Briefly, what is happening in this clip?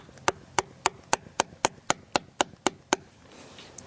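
Mallet hammering a metal garden staple into a tree trunk.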